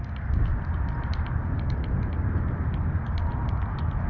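Wind buffeting the microphone as a steady low rumble, with a string of light, irregular clicks and ticks over it.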